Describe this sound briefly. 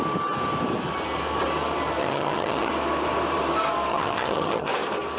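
Bobcat skid-steer loader's engine running steadily as the machine drives down steel loading ramps off a truck bed.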